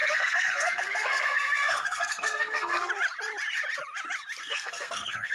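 Flock of white domestic geese calling together, many short overlapping cackles in a continuous chatter that cuts off abruptly near the end.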